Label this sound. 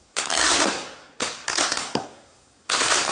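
firework cake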